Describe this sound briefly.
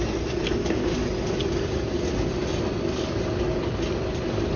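Steady rumbling noise with a constant droning hum, unbroken throughout.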